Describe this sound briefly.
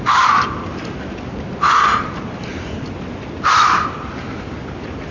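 A rock climber's forceful shouted exhalations on hard moves at the limit of his strength.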